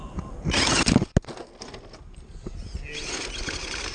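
Small RC rock crawler scraping and clattering against rock, with a loud burst about half a second in that cuts off abruptly. Its small electric motor then whirs quietly as the truck ends up rolled onto its side.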